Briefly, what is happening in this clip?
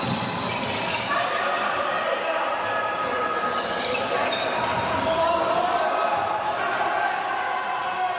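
A handball bouncing repeatedly on an indoor court floor, with voices carrying on throughout and echoing around a large sports hall.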